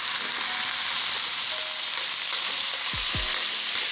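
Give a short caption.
Sardine juice sizzling in hot oil in a wok, a steady loud hiss, while a metal ladle stirs it with a few knocks against the pan.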